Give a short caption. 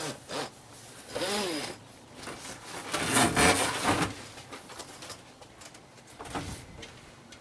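Zippers on an old boat enclosure's clear vinyl (isinglass) panel are pulled open in a series of separate strokes. The stiff vinyl sheet rustles and flaps as it is lifted free.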